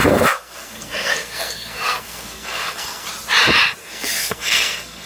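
A boy breathing hard and gasping close to a phone's microphone, with two loud breath bursts about three seconds apart and softer breaths between them.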